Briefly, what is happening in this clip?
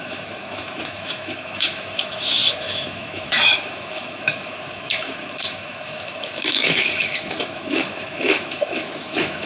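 Metal spoon and fork clinking and scraping on a ceramic plate while eating, in scattered separate clicks.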